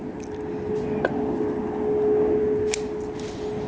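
Bonsai root scissors snipping through the roots of a bare-rooted plum tree, with a couple of sharp snips about a second in and near three seconds. A steady hum runs underneath.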